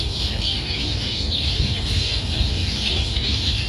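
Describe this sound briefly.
Many birds chattering at once, their high chirps running together into a steady, unbroken din.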